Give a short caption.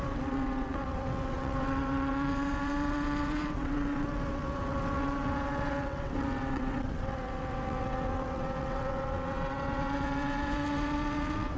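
Kawasaki Z900's inline-four engine through a full-system exhaust, ridden at speed. The engine note dips a few times.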